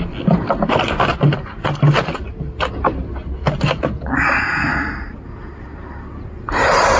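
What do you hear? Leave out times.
A landed snakehead and its frog lure being handled on a wooden boat's planks.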